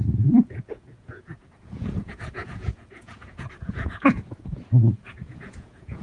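Shetland sheepdog panting in short irregular bursts while it burrows and plays in a bed comforter, with the fabric rustling; one brief louder sound comes about two-thirds in.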